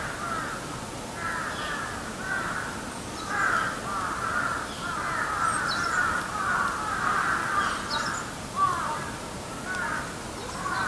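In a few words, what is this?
birds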